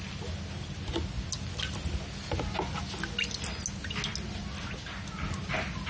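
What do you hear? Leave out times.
Water dripping and splashing lightly in a shallow plastic tub as a baby snapping turtle is dipped in by hand and lifted out.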